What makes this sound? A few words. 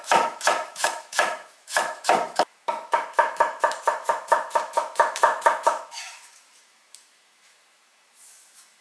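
knife chopping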